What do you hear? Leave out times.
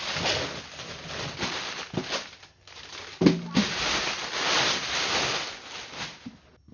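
Packaging rustling and crinkling as a hydraulic lift power unit is unpacked from its cardboard shipping box and wrapping, in irregular bursts with a few knocks.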